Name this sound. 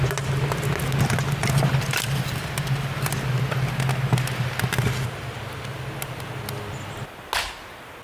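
shells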